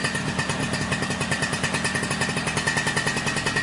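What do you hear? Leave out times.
Motor scooter engine running steadily, a rapid even pulsing, with a thin steady whine above it.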